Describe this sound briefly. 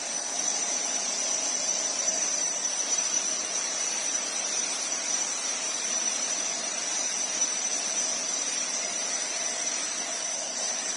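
Handheld electric core drill running steadily as its core bit cuts a hole through a brick wall: a constant high whine over an even grinding noise.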